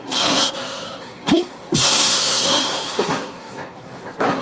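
A man breathing hard through a set of reps on a weight machine: forceful hissing exhales and short grunts that drop in pitch. One long exhale comes about two seconds in.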